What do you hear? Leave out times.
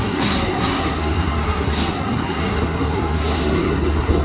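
Freight trains rolling past on a curve. The railcars give a steady rumble.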